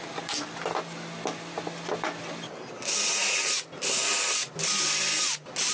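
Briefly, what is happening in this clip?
Light clicks and handling of corner clamps.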